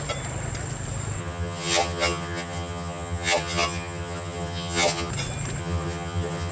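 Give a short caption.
Knife slicing through a lemongrass stalk held in the hand.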